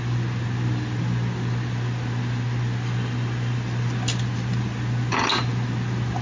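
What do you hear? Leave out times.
Steady low mechanical hum.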